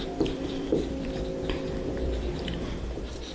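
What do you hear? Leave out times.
Marker pen writing on a whiteboard: a run of short strokes and taps as words are written, over a faint steady hum.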